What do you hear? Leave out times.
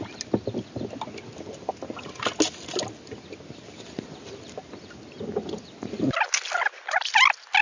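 Water splashing and sloshing in short, irregular bursts as a person wades and gropes with their hands in shallow river water.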